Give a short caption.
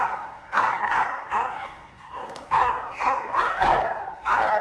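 Many dogs in a pound's kennels barking at once: a loud, unbroken din of overlapping barks.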